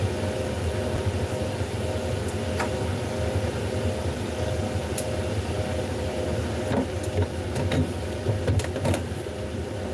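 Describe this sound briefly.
Steady hum of a kitchen range hood's exhaust fans over a lit gas burner.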